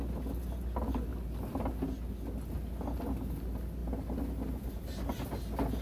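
Safari ride truck driving along a dirt track: a steady low engine and road rumble with scattered rattles and knocks as the vehicle bounces.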